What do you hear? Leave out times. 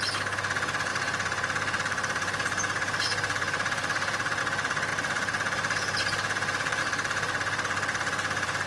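Steady mechanical running noise that never changes speed.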